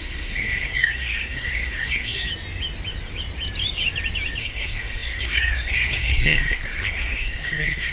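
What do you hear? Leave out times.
Birds chirping and twittering, many short calls overlapping without a break, over a steady low rumble.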